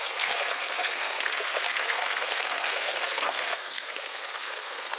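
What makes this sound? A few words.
creek water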